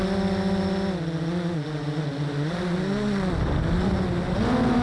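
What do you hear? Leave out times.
Blade 350 QX quadcopter's four brushless motors and propellers running, a pitched hum that rises and falls as the throttle changes.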